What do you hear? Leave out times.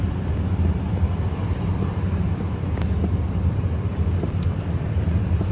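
Steady low rumble of road traffic.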